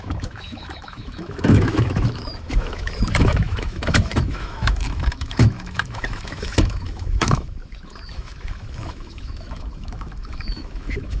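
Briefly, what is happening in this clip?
Handling noise on a fishing boat: irregular knocks and clicks of gear and footing against the hull over a low rumble of wind and water.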